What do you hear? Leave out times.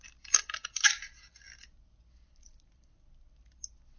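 Close-miked fingers mixing biryani rice by hand, making soft sticky squishes and small clicks.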